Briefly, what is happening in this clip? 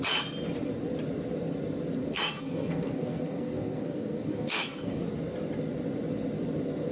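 Hammer blows on a hand-held chisel cutting beard detail into a forged steel animal head held in a vise.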